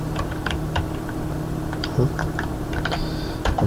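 Computer keyboard keystrokes: a dozen or so sharp, irregularly spaced key clicks over a faint steady low hum.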